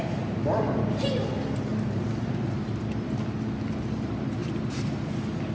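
Indoor hall ambience: a steady low hum throughout, with a brief bit of low voices about a second in and a few light taps near the end.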